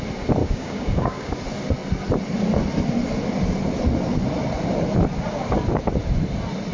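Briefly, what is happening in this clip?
Train on the Bernina Railway running along the valley floor, heard from inside the carriage: a steady low rumble with many irregular clacks and knocks from the wheels on the track, and some wind.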